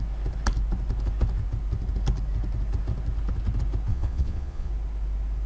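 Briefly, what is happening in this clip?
Typing on a computer keyboard.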